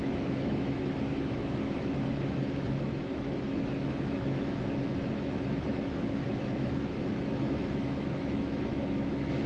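Cab sound of a Suzuki Carry kei truck cruising at highway speed near 60 mph: the carburetted 660cc three-cylinder engine holds a steady drone at part throttle over road and wind noise.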